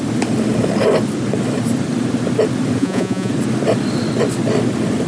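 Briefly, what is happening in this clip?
Jinhao 750 fountain pen nib scratching faintly on paper in short cursive strokes.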